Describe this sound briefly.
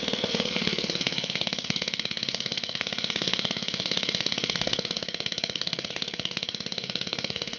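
Old Briggs & Stratton single-cylinder washing-machine engine running steadily.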